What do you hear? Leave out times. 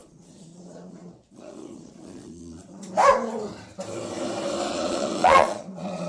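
Two beagles growling over their food, a low rumbling growl that runs on with rougher, louder stretches.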